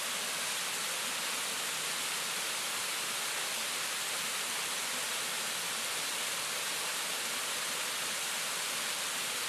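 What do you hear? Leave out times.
Small woodland waterfall, a narrow stream of water pouring down stepped rock ledges into a shallow pool: a steady splashing rush, weighted toward the higher register.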